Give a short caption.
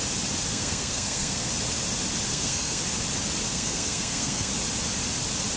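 Rushing water of a small forest waterfall cascading over rocks.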